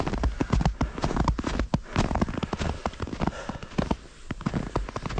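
Footsteps crunching through fresh powder snow, a quick irregular run of crisp crunches and clicks, with a low rumble on the microphone underneath.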